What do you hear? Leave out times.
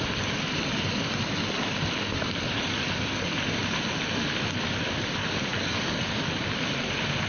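Sliced beef sizzling steadily in a small cast-iron skillet over a canister gas stove.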